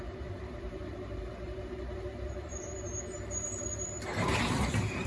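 An A2-class tram heard from its cab, with a steady low rumble and hum as it slows toward the buffer stop at the end of the line. A faint high squeal comes in about two and a half seconds in, and a louder rush of noise follows about a second later as the tram comes to a stop.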